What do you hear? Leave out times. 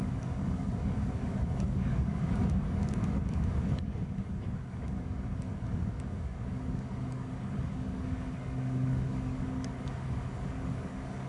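Steady low engine rumble.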